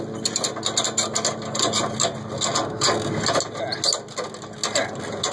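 A ratchet strap's ratchet clicking in quick runs as it is cranked, pulling a mower's belt tensioner pulley back to make slack for a new belt.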